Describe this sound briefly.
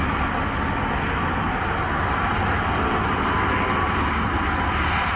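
Steady rumble of distant road traffic, with a few faint bird chirps now and then.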